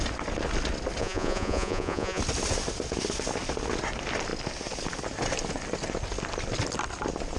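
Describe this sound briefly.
Mountain bike rolling fast down a rocky dirt trail: tyres crunching over loose stones and the bike rattling and clattering, with a steady low rumble of wind on the microphone.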